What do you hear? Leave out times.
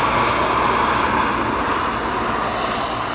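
Road traffic going past and fading away.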